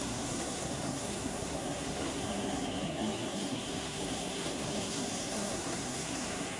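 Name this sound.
ocean surf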